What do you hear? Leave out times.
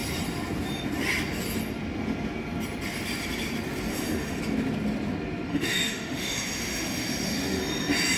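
ICE high-speed train pulling out at low speed over the station's points and curves, its wheels squealing shrilly on and off over a steady rolling rumble.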